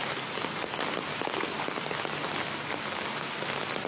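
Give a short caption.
Steady rain falling on floodwater and wet stone, a dense, even spray of small drop impacts.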